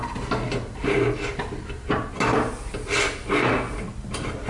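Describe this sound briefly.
Laminated wooden block knocking and scraping against a miter saw's metal fence and table as it is worked into place behind the fence. An irregular string of knocks and rubs.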